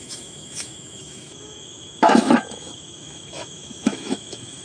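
A metal lid set down on a cooking pot: a loud double clatter about two seconds in, then a few lighter knocks as it is settled into place.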